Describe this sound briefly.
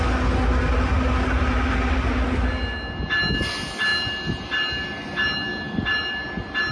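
MBTA commuter train rumbling away after passing, its low rumble slowly fading.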